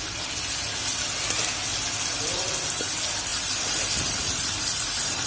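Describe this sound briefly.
Onion-and-spice masala sizzling steadily in a non-stick karai as pieces of chewa fish are added to it.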